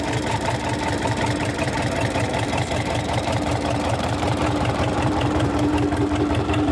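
Tractor diesel engine idling steadily with an even, fast low knock. The seller says the engine burns no oil and blows nothing from the crankcase breather.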